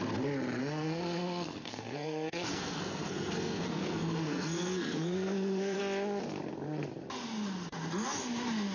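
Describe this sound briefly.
Rally cars at full attack on a gravel stage, one after another, among them a Ford Fiesta R5 and a Mitsubishi Lancer Evolution. Their engines rev hard, rising and falling again and again through gear changes and lifts, with tyres scrabbling on loose gravel. The sound cuts abruptly from one car to the next several times.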